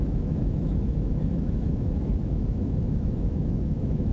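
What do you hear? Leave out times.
Airbus A320 cabin noise while taxiing: a steady low rumble of the engines and wheels heard from inside the cabin, holding level without any spool-up.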